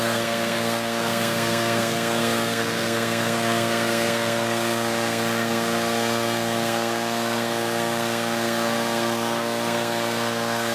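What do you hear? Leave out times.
Petrol-engined balloon inflator fan running steadily at full speed, a constant engine note that does not change, while the propane burner fires flame into the envelope during hot inflation.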